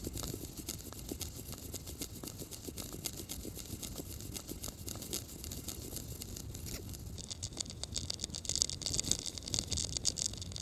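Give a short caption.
Continuous rattling and rolling noise from a bicycle and its handlebar-mounted camera riding over paths.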